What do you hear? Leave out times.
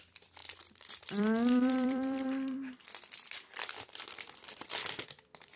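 White paper wrapping crinkling and rustling as a bar of Nag Champa soap is unwrapped and handled.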